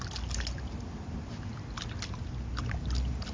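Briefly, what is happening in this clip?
A puppy splashing and pawing at water in a plastic tub, with irregular short splashes and slaps over a low steady rumble.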